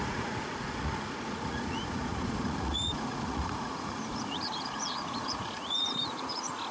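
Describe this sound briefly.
Wind rumbling on the microphone.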